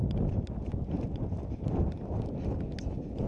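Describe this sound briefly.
Footsteps crunching through snow on lake ice at a hurried pace.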